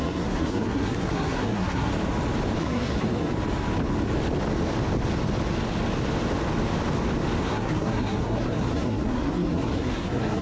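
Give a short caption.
Sea-Doo personal watercraft running under way, its engine and jet drive droning steadily with water rushing past and wind buffeting the microphone.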